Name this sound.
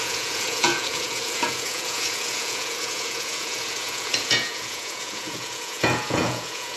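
frying food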